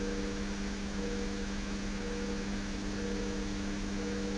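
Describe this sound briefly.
A steady low hum made of a few fixed tones, with a fainter higher tone that comes and goes above it.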